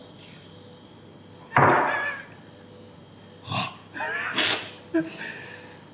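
A man's sudden loud vocal outburst about one and a half seconds in, a reaction to the chilli heat of a level-three hot nut, followed by a few short bursts of voice and laughter.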